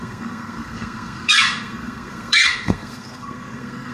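A Chihuahua giving two short, high-pitched yips about a second apart, each rising and then falling in pitch.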